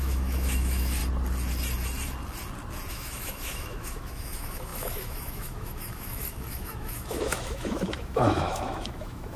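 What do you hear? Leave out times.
Fishing reel being cranked.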